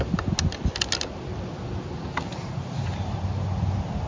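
Light metal clicks and taps from a TiGr Mini titanium bow lock being handled and fitted through a Onewheel Pint's wheel, several in the first second or so and one more about two and a half seconds in.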